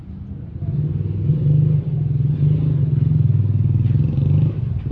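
An engine running close by, a steady low rumble that gets louder about a second in.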